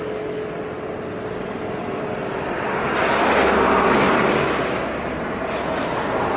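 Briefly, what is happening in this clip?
Airbus A320-214 jet landing, its CFM56 engines heard as a continuous loud jet noise.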